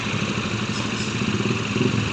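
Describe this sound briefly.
Heavy cargo trucks' diesel engines running at low speed as they crawl around a tight bend, a steady engine hum.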